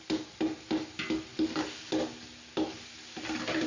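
A wooden spatula scraping and knocking against an aluminium pot as tomato masala is stirred while it fries, about three strokes a second with a faint sizzle under them. The strokes stop about three seconds in, leaving only the sizzle.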